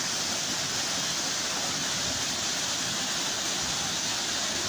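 Waterfall plunging into a pool, a steady rushing hiss. In the last moments, low gusts of wind buffet the microphone.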